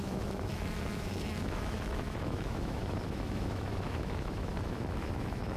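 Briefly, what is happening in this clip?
DJI Phantom 2 quadcopter's motors and propellers buzzing steadily, heard from the camera on board, with wind on the microphone.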